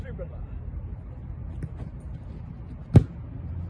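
A football struck once with a sharp, loud thud about three seconds in, over a steady low background rumble.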